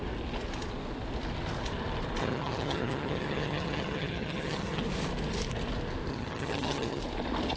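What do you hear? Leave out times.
Mountain bike riding on a dirt singletrack: steady wind rushing over the action camera's microphone and knobby tyres rumbling over dirt. Frequent clicks and rattles come from the bike and chain over bumps.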